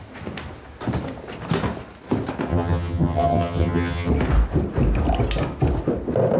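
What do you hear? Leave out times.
Kitchen clatter: cups and crockery being handled and set down on a wooden table.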